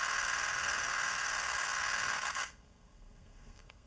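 Nikon Z9's shutter sound repeating rapidly and evenly during a 20-frames-a-second continuous burst with the shutter release held down. It cuts off suddenly about two and a half seconds in as the burst stops.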